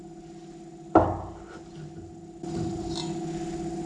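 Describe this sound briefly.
Steel pieces of a cut-open oil filter handled on a plywood table: a few light metal clicks.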